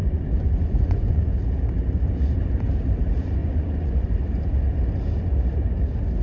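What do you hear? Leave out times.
Car driving on a snow-covered road, heard from inside the cabin: a steady low rumble of engine and tyres, with a few faint clicks.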